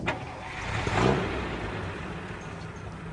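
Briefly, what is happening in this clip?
Chevrolet pickup truck.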